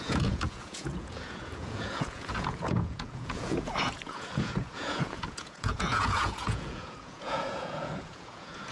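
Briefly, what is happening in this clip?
Kayak paddle strokes in shallow river water: irregular splashes and knocks of the paddle against the kayak hull, with hard breathing between them.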